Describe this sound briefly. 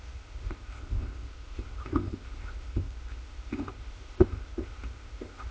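Small waves lapping and slapping against a sea kayak's hull over a steady low rumble, with scattered light knocks and clicks at irregular times.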